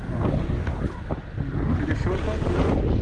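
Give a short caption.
Yamaha X-MAX 250 maxi-scooter under way.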